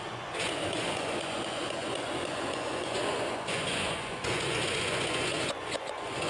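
Paintball marker firing a steady string of shots, about four a second, starting just under half a second in.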